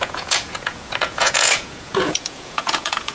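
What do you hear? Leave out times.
Screwdriver driving small screws into a plastic floppy-drive case: a run of quick, irregular clicks and ticks of metal tip, screw and plastic under the hands.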